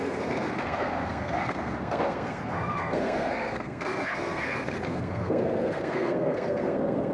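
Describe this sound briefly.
Skateboard wheels rolling and scraping on concrete, picked up by the camcorder with wind on the microphone, as a steady rough noise.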